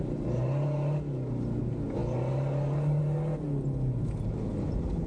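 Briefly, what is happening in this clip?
Toyota off-road 4x4's engine revving up and dropping back again and again as it drives through rough terrain.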